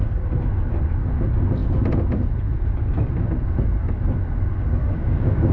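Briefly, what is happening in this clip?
Electric commuter train running at speed, heard from inside the front car: a steady low rumble with occasional clatter from the wheels on the rails.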